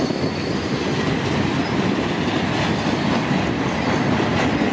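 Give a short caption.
Freight cars of a CSX manifest train rolling past on the rails: a steady, continuous noise of wheels on track, with faint high tones now and then.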